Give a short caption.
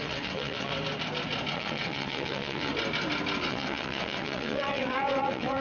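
People talking in the background over an engine running steadily, with a low hum and a fast, even ticking.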